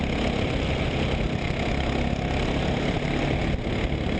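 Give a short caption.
Go-kart engine running hard at racing speed, heard from a camera mounted on the kart, its note drifting slightly up and down through the corners.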